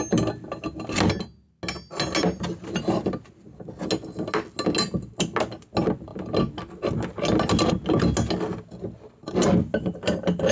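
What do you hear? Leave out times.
The adjusting nut of a restored 90-year-old Walworth Stillson pipe wrench, spun by hand to run the hook jaw in and out, giving fast runs of metal clicks and rattles.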